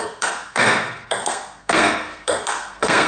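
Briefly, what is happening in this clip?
Table tennis ball in a continuous practice rally against a thin MDF rebound backboard: a steady run of sharp clicks as the ball strikes the bat, the table and the board.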